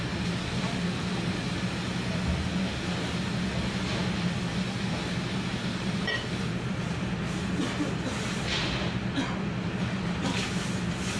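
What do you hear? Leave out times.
Commercial kitchen exhaust hood fan running with a steady hum, over water hissing on a hot flat-top griddle as it is scrubbed, with scattered knocks and scrapes of the cleaning tools.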